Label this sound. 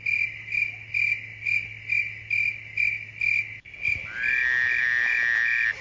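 chirping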